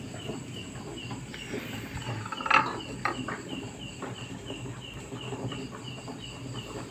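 Short high chirps repeat steadily about three times a second from a small animal in the background. There are a few light clicks and one louder knock about two and a half seconds in.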